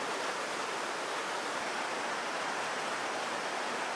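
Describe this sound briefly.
Fast, muddy mountain river rushing over boulders.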